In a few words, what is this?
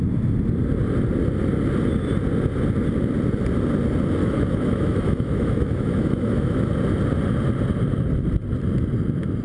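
wind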